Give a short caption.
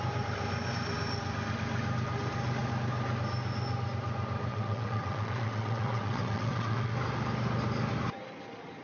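Loaded BNSF coal train cars rolling and clattering across a railway overpass.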